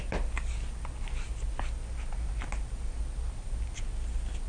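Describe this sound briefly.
Hands turning the stiff cardboard pages of a Blu-ray disc book: scattered light clicks, taps and rustles of paperboard.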